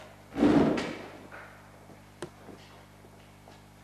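A single loud thump with a short rustling tail about half a second in, then one sharp click about two and a half seconds in.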